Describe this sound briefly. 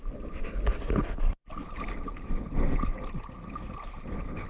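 Small waves lapping and splashing against the angler's arm close to the microphone, with wind rumble on the microphone.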